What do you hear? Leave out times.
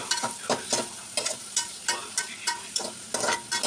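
Sliced onions frying in hot oil in a metal pot, sizzling steadily while a metal spoon stirs, scrapes and clinks against the pot.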